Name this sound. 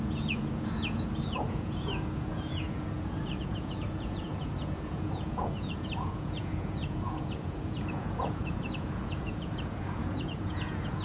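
chick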